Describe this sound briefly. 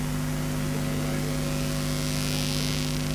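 Steady electrical mains hum with a constant background hiss, no speech.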